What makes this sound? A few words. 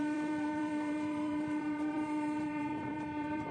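train horn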